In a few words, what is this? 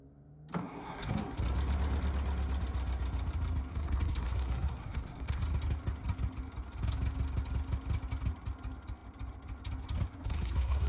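tractor engine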